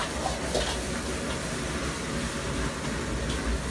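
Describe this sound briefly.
High-powered wok burner running with a steady low rumble while fried rice sizzles and is stirred in a wok.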